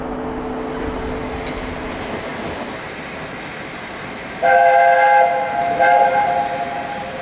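LNER A4 Pacific 60009 Union of South Africa's chime whistle: two blasts of a steady chord, the first about four seconds in and the second a second and a half later, given as the locomotive is about to depart.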